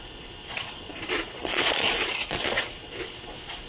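A potato chip being chewed: a run of soft, crisp crunches, the loudest cluster about two seconds in.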